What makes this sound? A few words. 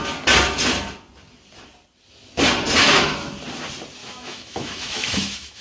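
metal rack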